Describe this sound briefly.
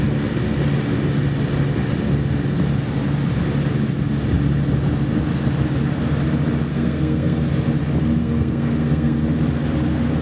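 Griffon 12000TD passenger hovercraft running over the water, its twin ducted propellers and engines giving a steady low drone with several held tones.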